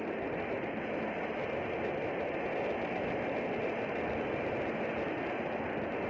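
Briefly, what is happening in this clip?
Passenger train running through a railway tunnel: a loud, steady, unbroken rushing noise of wheels on the rails and air, with no clear clickety-clack rhythm.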